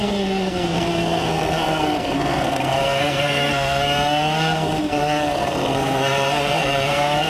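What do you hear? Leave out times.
Racing kart engine running flat out.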